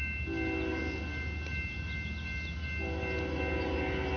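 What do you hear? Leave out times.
BNSF locomotive horn sounding from an approaching train still far down the line.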